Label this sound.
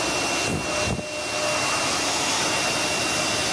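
hair dryer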